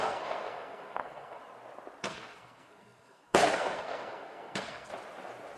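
Aerial firework shells bursting: three loud bangs, each trailing off in a long echoing rumble, with two softer sharp pops between them.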